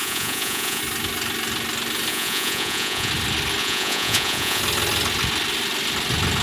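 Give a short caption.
Tractor diesel engine running.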